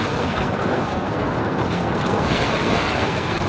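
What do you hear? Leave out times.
Steady wind rush on the microphone mixed with the road and engine noise of a vehicle travelling along the road.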